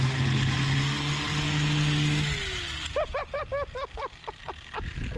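Corded electric angle grinder running with a cut-off wheel against a metal bar, a steady motor tone with a harsh grinding hiss; about two seconds in it is switched off and its pitch falls as it spins down. Laughter follows.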